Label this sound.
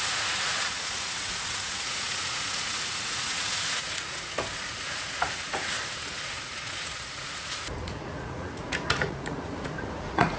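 frying food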